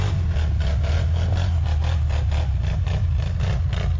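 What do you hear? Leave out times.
ATV engines revving as the four-wheelers churn through a deep mud rut, with clattering knocks.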